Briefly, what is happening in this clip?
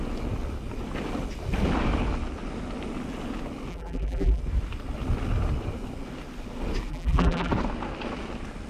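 Wind buffeting the microphone of a mountain bike's on-board camera during a fast descent on a gravel forest trail, over tyre and bike rattle on the loose surface.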